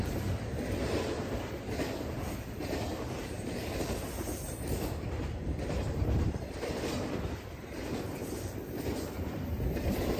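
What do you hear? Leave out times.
A train rolling past: a steady, loud rumble with a rapid clickety-clack of wheels over the rail joints, running on without a break.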